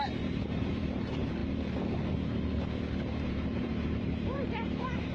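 Motorbike engine running at a steady speed while riding, with wind rushing over the microphone. Short bits of voice come near the start and again about four and a half seconds in.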